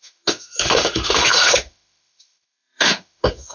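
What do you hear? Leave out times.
Unboxing handling noise: short rustles, scrapes and light knocks as a cardboard phone box and its paper inserts are moved and the phone is taken out, in a string of brief bursts with silent gaps between them.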